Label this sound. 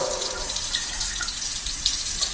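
water faucet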